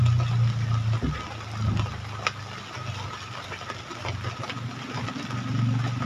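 Light drizzle pattering on a plastic tarp over a low, steady engine-like hum, with one sharp click about two seconds in.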